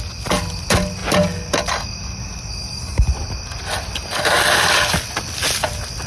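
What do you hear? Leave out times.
Irregular rustling, scraping and sharp knocks close to the microphone, in clusters with quieter gaps between, from a phone being carried and handled. A steady high insect drone runs underneath.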